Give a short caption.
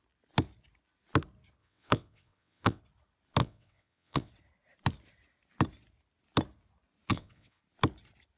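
Hatchet chopping into a tree trunk in sharp, loud, wooden whacks.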